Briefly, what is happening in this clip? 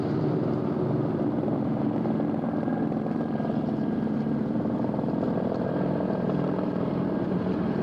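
Boat engines running with a steady drone, several tones drifting slowly up and down in pitch over a rushing noise.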